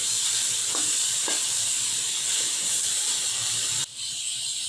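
Pork pieces sizzling in a metal wok while being stirred with a spatula, with a few short scraping clicks of the spatula against the pan in the first two seconds. The sizzle drops suddenly about four seconds in and goes on more quietly.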